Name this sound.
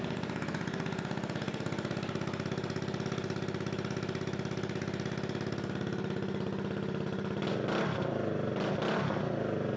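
motorcycle engine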